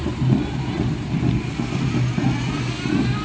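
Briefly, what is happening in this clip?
A motor vehicle's engine running in street traffic.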